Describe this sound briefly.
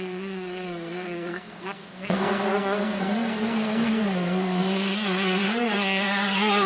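125cc two-stroke motocross engines running wide open, revving high and dropping back repeatedly as the riders shift and roll off for corners. The engine note cuts abruptly from one bike to another a few times.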